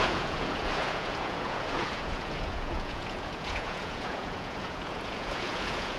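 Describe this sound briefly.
Sea waves washing against a concrete tetrapod breakwater in a steady rush, with gusts of wind buffeting the microphone now and then.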